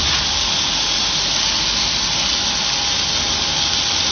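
Meat-free burgers frying in a pan: a steady sizzling hiss.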